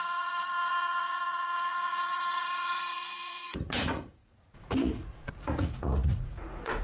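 Makita JV184DZK cordless jigsaw cutting a wooden board with a steady high whine, stopping suddenly a little under four seconds in. After a short pause come several sharp wooden knocks and clacks as the clamps and guide board are handled.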